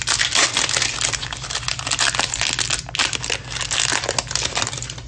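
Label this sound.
card pack wrapper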